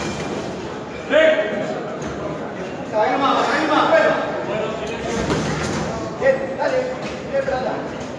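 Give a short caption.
Voices of spectators and cornermen calling out in a large, echoing hall, broken by a few sharp thuds of boxing gloves landing.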